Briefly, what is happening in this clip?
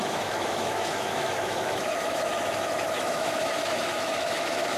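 Kitchen cooking noise.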